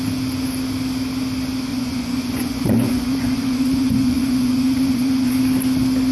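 An empty plastic coffee canister being knocked about by a dog, with one sharp knock about three seconds in, over a steady low hum.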